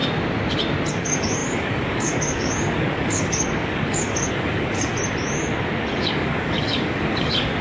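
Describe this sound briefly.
Many small birds chirping in short, high notes over the steady rush of a rocky river.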